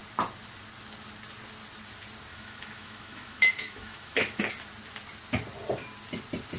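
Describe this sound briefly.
Onions and green chillies frying in a pan with a faint sizzle, under scattered clinks and taps of utensils and spice jars.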